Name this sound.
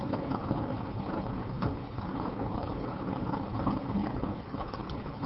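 running tap water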